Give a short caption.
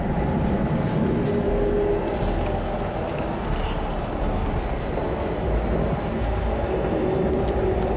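Wind buffeting the microphone in uneven gusts, over small waves lapping against a rocky shore.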